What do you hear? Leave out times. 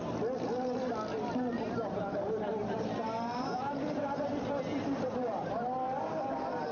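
Small engine of a 6–7 hp class ketinting longtail racing boat running flat out in a steady drone, with a man's voice talking loudly over it.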